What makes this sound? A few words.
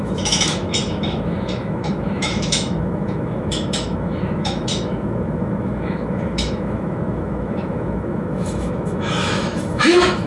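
breathing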